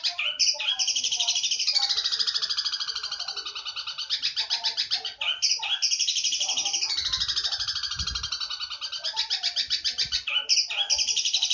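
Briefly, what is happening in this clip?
Sparrow-type chattering, the long 'nyerecet' rattle of Eurasian tree sparrow calls used to tutor young long-tailed shrikes: very rapid, high and continuous.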